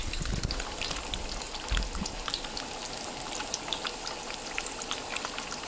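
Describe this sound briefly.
Trout fillet frying in hot oil in a skillet, a steady sizzle with many small crackling pops.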